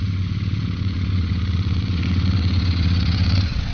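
Honda NC750X motorcycle's parallel-twin engine running at low speed as the loaded bike creeps over the forest floor toward the camera, growing slightly louder. About three and a half seconds in, the engine note drops and eases off.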